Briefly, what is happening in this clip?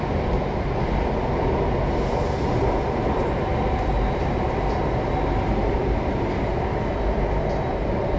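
Singapore MRT train running steadily, heard from inside the carriage: a continuous rumble of wheels on rail and running gear.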